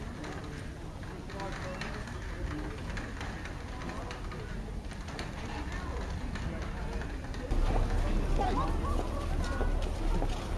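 Indistinct voices of people outdoors, faint at first. About seven seconds in, the sound steps louder, with a steady low rumble and nearer voices.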